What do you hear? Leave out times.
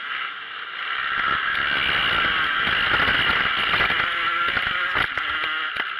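Motocross bike engines buzzing at race speed, heard muffled from a camera mounted on the bike, with the pitch and loudness rising and falling as the rider works the throttle. Occasional knocks from the bike over the rough track.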